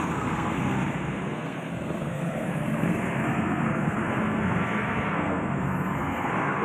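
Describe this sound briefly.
Large coach buses driving past, their diesel engines running over tyre and road noise.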